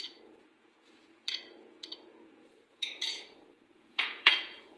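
Metal spoon clinking against glass bowls as mango cubes are scooped from one bowl into another: about eight sharp, separate clinks, the loudest two close together near the end.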